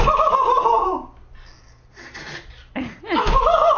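Baby girl laughing in two long peals, the first from the start to about a second in, the second starting about three seconds in.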